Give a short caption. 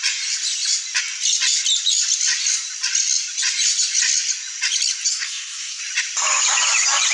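Outdoor wildlife ambience.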